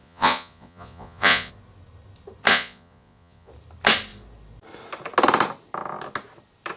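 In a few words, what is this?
fuel cap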